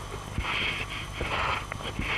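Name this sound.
kayak paddle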